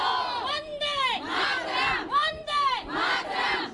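Crowd of women protesters shouting slogans in unison: a short chanted phrase repeated over and over in a steady rhythm, about two shouts a second.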